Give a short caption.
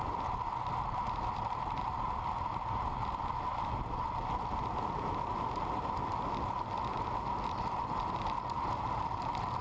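Road bicycle at speed: steady wind and tyre noise.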